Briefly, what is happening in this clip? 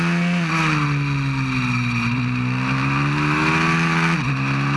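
A 190cc pit bike's single-cylinder four-stroke engine heard close up from the bike itself at full riding pace, its pitch climbing and falling in long sweeps as the rider accelerates out of corners and rolls off into them, with a few sudden drops in pitch.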